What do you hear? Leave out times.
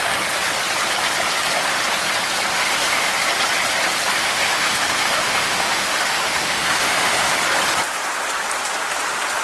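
Steady rainfall, an even hiss of many drops.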